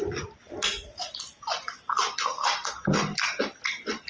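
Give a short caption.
A person chewing mouthfuls of raw and boiled vegetables, such as a tomato slice and leafy greens, close to the microphone: many short, wet crunches and mouth clicks.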